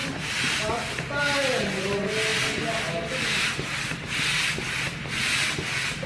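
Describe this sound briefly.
Hand air pump being worked in quick strokes to inflate an Intex Explorer K2 inflatable kayak.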